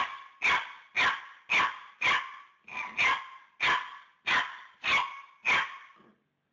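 Young puppy barking: about eleven sharp barks in a steady rhythm, roughly two a second, stopping near the end.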